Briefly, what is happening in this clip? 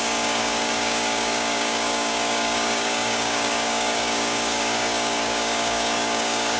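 Sandblasting cabinet's blast gun hissing steadily as it blasts the jack's cast base, with steady humming tones underneath that change a few times.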